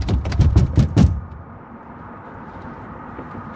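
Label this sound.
boat gear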